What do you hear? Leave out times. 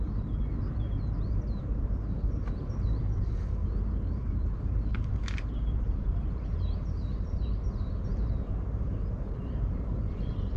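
Wind rumbling on the microphone with small birds chirping and singing throughout.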